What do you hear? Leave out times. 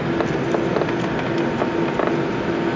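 Cabin noise of an Airbus A319 heard beside the wing during landing: a steady rush of engine and rolling noise under a humming tone.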